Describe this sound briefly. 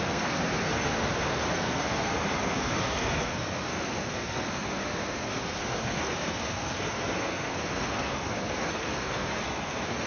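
Jungle stream's white water rushing steadily over rocky cascades at a waterfall.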